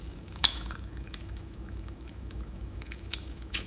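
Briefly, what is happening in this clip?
Small plastic slime tubs being handled and opened.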